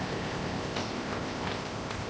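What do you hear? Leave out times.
Steady hiss of outdoor street ambience.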